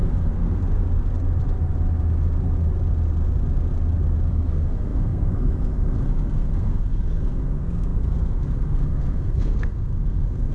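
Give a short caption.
Inside the cabin of a Perodua Myvi 1.5 driving at steady road speed: a constant low rumble of engine and tyre noise.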